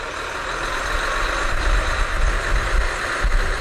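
Diesel railcars of the Kazekko Soya event train pulling out of the station, a deep engine rumble that grows louder from about half a second in.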